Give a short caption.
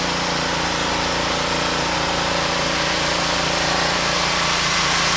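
ELIET Snowbob 9018T snow blower's engine running steadily as it clears and throws snow.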